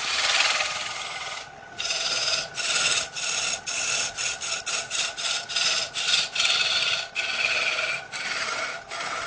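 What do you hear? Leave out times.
Turning tool cutting a large spinning wood blank on a lathe: a scraping rasp as shavings tear off.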